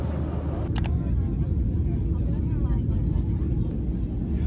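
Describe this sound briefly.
Jet airliner cabin noise during landing.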